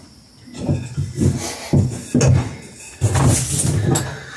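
Wooden boards being handled: several sharp knocks, the hardest about two and a half seconds in, with a short scrape of wood on wood between them.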